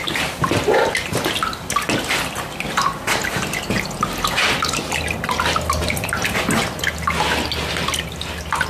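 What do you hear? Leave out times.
Tabletop artesian-well fountain: water welling up over stacked flagstone and trickling off the slab edges onto beach pebbles, a steady run of small irregular drips and splashes.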